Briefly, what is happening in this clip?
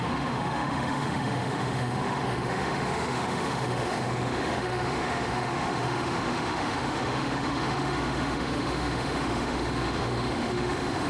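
A train passing close by.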